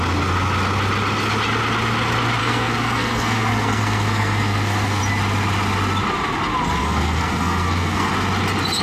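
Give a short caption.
Heavy diesel earthmoving machinery, most likely a bulldozer, running under load. Its low engine note steps up and down in pitch several times over a steady rumble and clatter.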